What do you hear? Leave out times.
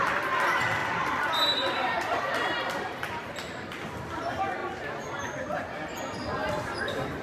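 Gym crowd and court sounds during a volleyball match.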